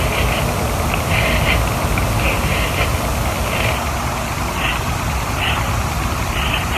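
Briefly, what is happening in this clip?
Manual dethatching rake pulled through the lawn in repeated short strokes.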